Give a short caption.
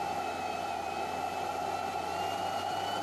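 EGO 650 CFM leaf blower's brushless fan motor, run by a retrofit BLDC controller, speeding up as its speed knob is turned.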